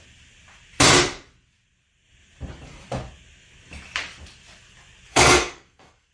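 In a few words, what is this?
flooring nailer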